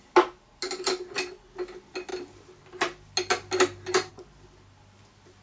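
Two steel 17 mm spanners clinking on the nut and bolt of a power inverter's negative cable terminal as the nut is tightened: a string of irregular short metallic clinks with a slight ring, over about the first four seconds.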